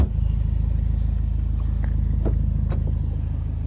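A BMW M135i's turbocharged four-cylinder engine idling with a steady low hum. A single thump comes about a quarter-second in, followed by a few faint clicks.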